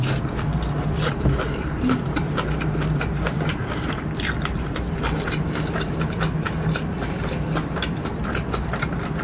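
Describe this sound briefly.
Close-miked chewing of crunchy food, flying-fish-roe vegetable bibimbap, made up of many small crisp crunches and mouth clicks.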